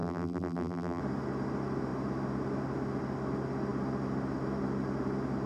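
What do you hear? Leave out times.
Van's RV-7A's piston engine and propeller droning steadily in flight, heard from inside the cockpit.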